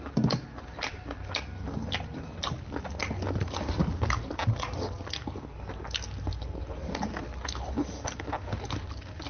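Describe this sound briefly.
Close-miked chewing and mouth sounds of a person eating rice and chicken curry by hand: irregular wet clicks and smacks, with fingers mixing rice in a steel plate.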